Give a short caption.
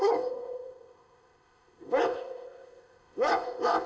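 Dog barking in repeated bursts of two to four sharp barks.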